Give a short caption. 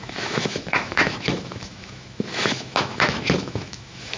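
Toe joints cracking as a chiropractor pulls and adjusts the toes.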